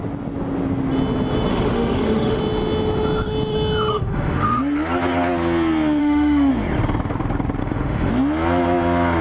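Motorcycle on the move with steady wind and road noise; its engine revs up and back down twice, around the middle and again near the end.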